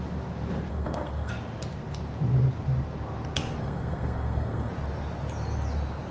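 Small pistol parts being handled and fitted by hand: a few light ticks and rustles, then one sharp click about three and a half seconds in, over a low steady hum.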